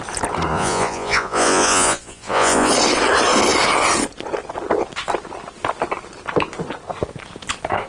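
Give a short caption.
Close-miked eating: crunchy bites and wet chewing of a pickle.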